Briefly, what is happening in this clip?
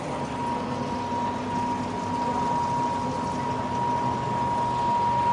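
Busy city street ambience: a crowd of pedestrians talking and a vehicle engine running mid-way.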